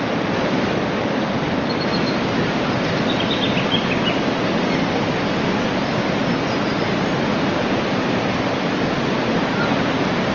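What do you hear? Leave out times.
Fast-flowing river running high, a steady rushing of water with no let-up.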